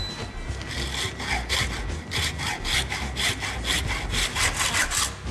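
Hacksaw cutting through a metal speed-sensor plug clamped in a vise, sawing along its O-ring groove in quick back-and-forth strokes that start about a second in and stop shortly before the end.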